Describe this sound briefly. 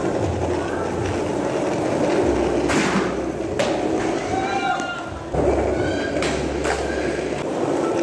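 Skateboard wheels rolling on smooth concrete with a steady rumble, broken by several sharp clacks of a board striking the ground.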